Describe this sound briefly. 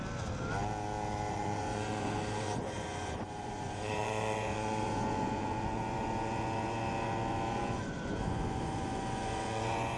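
49cc two-stroke mini cross bike engine running under way.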